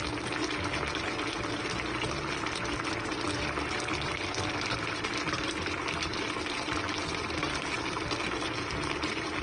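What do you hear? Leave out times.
Pot of mackerel and radish braise simmering, a steady bubbling, with a few sharp clicks of metal tongs against the pot.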